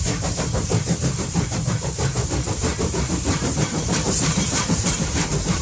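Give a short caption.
Steam-hauled train in motion, heard from an open carriage window: a steady run of rapid, even beats over a low rumble and rushing air.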